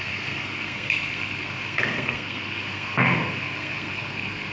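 Kitchenware clinking and knocking: three sharp knocks about a second apart, the last the loudest with a short ring, over a steady high hiss.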